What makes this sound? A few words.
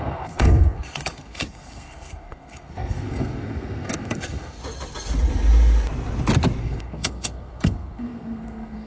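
car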